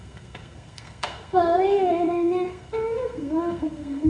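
A child humming two held, slightly wavering notes, after a single sharp click about a second in.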